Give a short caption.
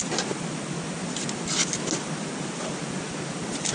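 Protective paper backing being peeled off small laser-cut plastic parts: scattered short crackles and rustles, with sharper clicks as the plastic pieces are handled.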